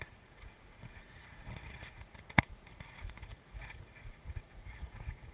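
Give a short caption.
Rustling and low rumbling from the rider's movement against a chest-mounted action camera.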